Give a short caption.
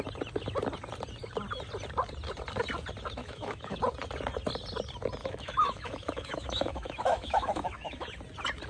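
A flock of chickens clucking while feeding, with a constant patter of quick taps as they peck feed from a plastic dish.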